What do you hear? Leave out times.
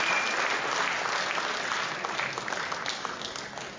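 Crowd applauding steadily.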